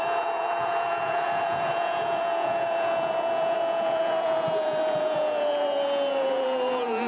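A football commentator's long, drawn-out "gooool" call for a goal just scored, held on one note for about seven and a half seconds before the pitch drops away at the end. Stadium crowd cheering sits beneath it.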